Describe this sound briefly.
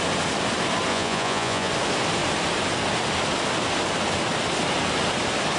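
Waterfall pouring, a loud, steady rush of falling water with no change throughout.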